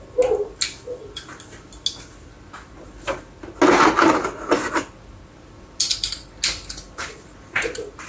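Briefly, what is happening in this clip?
Irregular clicks and taps of small hard parts and hand tools being handled.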